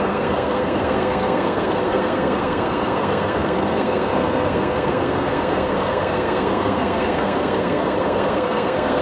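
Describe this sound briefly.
Douglas DC-7's radial piston engines running steadily at low power while the aircraft taxis, heard from inside the cockpit.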